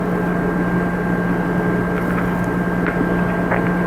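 Low, steady electrical hum, with two faint light clicks a little after three seconds in.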